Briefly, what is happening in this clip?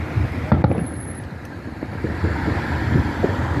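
Fireworks display.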